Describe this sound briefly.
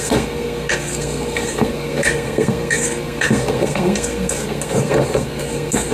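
A metal spoon scraping and clinking against a stainless steel mixing bowl as pie filling is scraped out, mixed with the clicks of a hand-cranked can opener, in irregular clicks and scrapes over a steady low hum.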